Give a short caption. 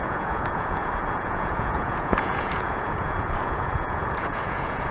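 Steady rushing noise of wind and water at sea, with a few short clicks.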